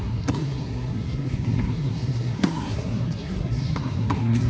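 Tennis ball struck by rackets and bouncing on a hard court in a rally: several sharp pops at uneven intervals, over a steady low hum.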